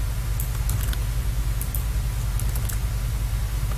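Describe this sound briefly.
Computer keyboard keys being pressed in irregular, scattered clicks, over a steady low electrical hum.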